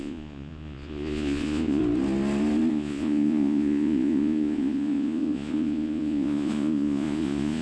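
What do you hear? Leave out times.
Vehicle engine under way, its pitch rising and falling again and again as it revs up and eases off.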